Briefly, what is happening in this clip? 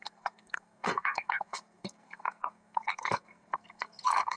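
Handling noise from a small plastic meter casing and its wires being worked by hand.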